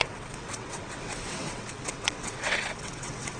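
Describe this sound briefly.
Rabbit chewing carrot tops: a quick run of small crunching clicks, with a few louder rustling crunches of the leafy greens.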